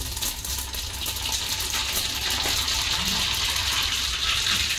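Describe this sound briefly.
Mustard seeds spluttering in hot oil for a tempering: a dense, steady crackle of many small pops.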